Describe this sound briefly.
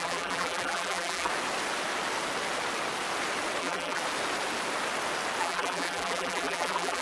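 X'Air microlight's engine and propeller running up on the ground to full throttle in a static RPM check after a propeller pitch adjustment.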